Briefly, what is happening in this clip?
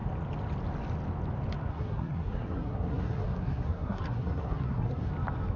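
Steady low rumble of wind buffeting the microphone, with a few faint scattered ticks over it.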